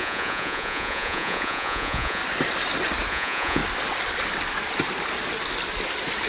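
Shallow forest stream running over stones: a steady rushing of water, with a few faint ticks scattered through it.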